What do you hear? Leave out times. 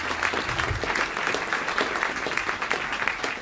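Audience applauding.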